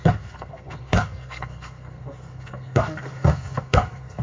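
Boxing gloves smacking against focus mitts: about six sharp slaps, two in the first second or so and a quick run of four near the end.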